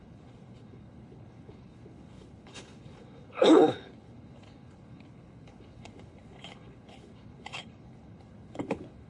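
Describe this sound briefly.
Camping gear being unpacked and set down on a wooden plank table: a gas cartridge and metal cookware making scattered clinks, knocks and bag rustles.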